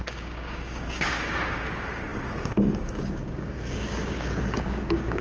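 Ice hockey play: sharp clacks of sticks and puck and skates scraping the ice, with one loud knock about three seconds in.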